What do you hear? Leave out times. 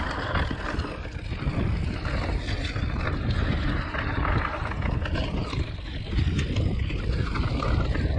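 Giant Reign E+ enduro e-mountain bike ridden down a rough trail: tyres rolling over roots and stones, with the bike rattling and knocking over a low rumble.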